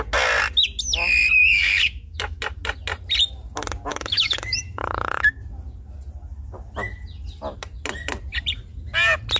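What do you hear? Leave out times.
A male and a female Javan myna calling back and forth in a duet: a quick run of harsh squawks, clicks and chatter mixed with whistled glides, with a few short pauses.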